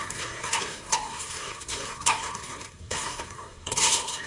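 Steel ladle scraping and clinking against the inside of an aluminium pressure cooker while a masala with freshly added yogurt is stirred continuously, so the yogurt doesn't split. A few sharp clinks, several with a brief metallic ring.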